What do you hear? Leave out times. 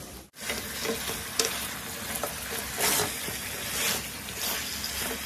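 Pork ribs sizzling in a hot pan, heard in short clips cut one after another.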